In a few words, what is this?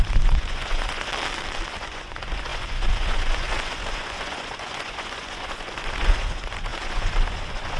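rain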